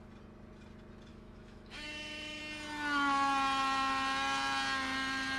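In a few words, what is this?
power tool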